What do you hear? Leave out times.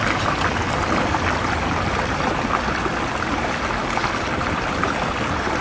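Steady trickling and running water in a rock-lined pool.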